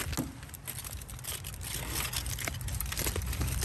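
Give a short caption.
Aluminium foil crinkling and crackling as a crumpled sheet is handled and smoothed flat.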